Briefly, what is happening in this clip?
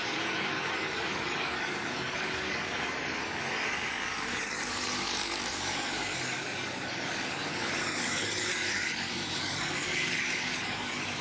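Power Stock race car's engine running as the car laps the oval, a steady, unbroken drone mixed with noise.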